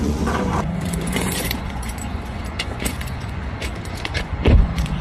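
Keys jangling and clinking in short scattered clicks over a steady low hum, with one heavy thump near the end.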